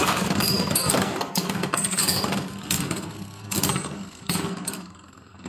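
Two Beyblade Burst tops, Destruction Ifritor and Stone Nemesis, spinning and colliding in a plastic stadium: a steady whirr broken by many sharp clacks and brief high scrapes as they strike each other. The match ends in a burst, one top knocked apart.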